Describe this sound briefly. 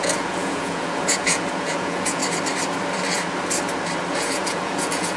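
Handwriting: quick, scratchy strokes of a pen on a writing surface, in short runs with small pauses between them.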